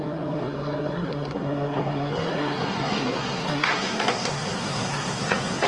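Steady mechanical hum of a Heidelberg Quickmaster DI 46-4 Plus offset press. A cluster of sharp clicks comes about three and a half seconds in, and a few more near the end.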